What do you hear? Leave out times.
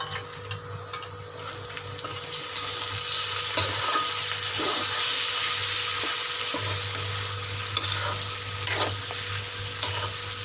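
A spatula stirring and scraping egg and cauliflower masala in a metal kadai, breaking up the set eggs and mixing them through. The spatula makes repeated clicks and scrapes against the pan over a steady sizzle of frying.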